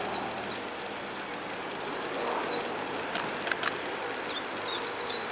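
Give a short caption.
Insects chirping steadily in a high, fast chirring.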